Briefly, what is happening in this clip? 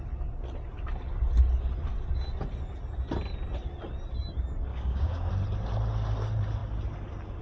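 Twin Suzuki outboard motors running at low speed under a steady low rumble.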